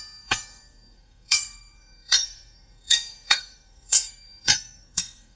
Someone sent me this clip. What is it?
metal-multi-hits
metal metali metallic percussion hit impact
impact, percussion, metallic, metal, metali, hit